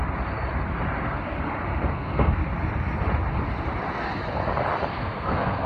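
Steady low engine rumble with a noisy hiss over it, swelling a little louder a few times.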